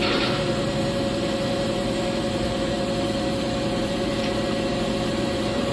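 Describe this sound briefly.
Haas Mini Mill CNC vertical machining center running under power, with a steady electrical hum and whine as its axes move the table and spindle head.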